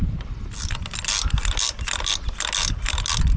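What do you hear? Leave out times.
Ratchet wrench clicking in quick runs, with metallic rattles of hardware, as antenna mounting bolts are tightened on the tower mast.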